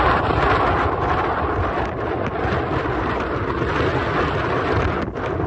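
Strong wind buffeting the microphone with a heavy, uneven rumble, over the steady hiss of ocean surf breaking on the rocks.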